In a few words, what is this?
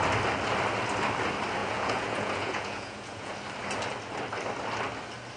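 rain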